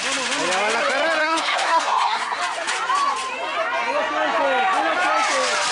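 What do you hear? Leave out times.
Many voices of players and spectators shouting and talking over one another at an outdoor football game, with no single voice standing out.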